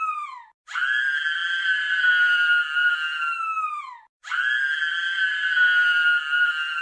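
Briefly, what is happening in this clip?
A scream looped as a ringtone.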